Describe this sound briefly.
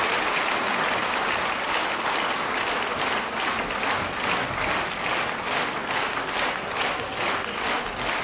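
Concert audience applauding.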